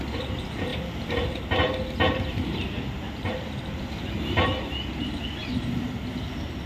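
Express train coaches rolling slowly, a steady low rumble with the wheels clacking sharply over rail joints a few times.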